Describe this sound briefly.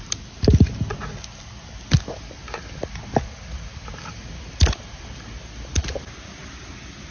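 Knife chopping raw chicken wings on a wooden board.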